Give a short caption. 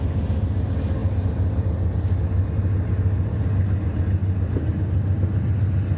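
Amtrak passenger train passing close by.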